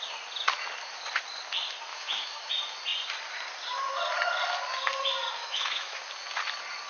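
A bird calling a quick run of short, repeated high notes, over footsteps on a path at an easy walking pace and a steady high trill of crickets. About four seconds in, a lower drawn-out call from some other animal or a distant voice lasts for a second or so.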